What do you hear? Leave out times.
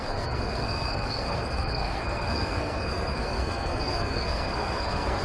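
Crickets chirping steadily in a night ambience, a continuous high thin trill.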